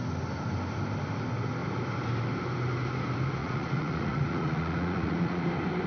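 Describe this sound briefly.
Stadtbahn light-rail car running through an underground station, its motors and wheels making a steady rumble with a low drone that grows louder and climbs slightly in pitch.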